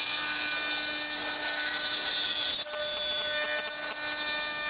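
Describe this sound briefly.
A 4-axis CNC router spindle whines steadily while its bit cuts a wooden blank turning on the rotary axis, carving it into a gourd shape. The noise of the cutting shifts a little in loudness now and then as the bit moves along the piece.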